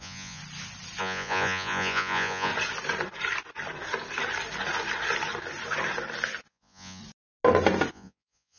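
A spoon stirring dry yeast into milk in a plastic bowl, a continuous stirring noise for several seconds. It breaks off, followed by a short, louder bump about seven seconds in.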